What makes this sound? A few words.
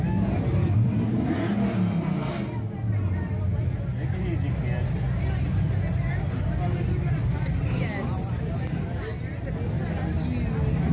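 car engine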